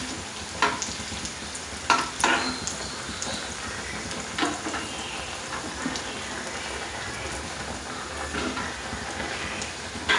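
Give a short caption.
Kothimbir vadi slices deep-frying in hot oil in a metal kadhai: a steady sizzle, with scattered light clinks of a slotted spoon against the pan as the pieces are turned.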